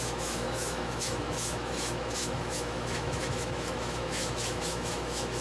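Paintbrush brushing chalk paint onto a wooden dresser: faint, quick, repeated swishing strokes, about three a second.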